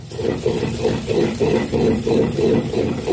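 Wooden pestle grinding a wet paste of almonds, poppy seeds, fennel and cardamom in a glazed bowl for sardai: a rhythmic rubbing of about three strokes a second.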